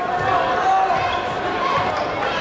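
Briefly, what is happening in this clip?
Basketball dribbled on a hardwood gym floor during play, under indistinct shouts and voices from players and spectators.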